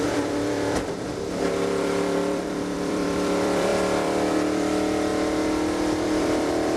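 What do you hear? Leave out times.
Stock car's V8 engine running hard at high revs, heard from inside the car.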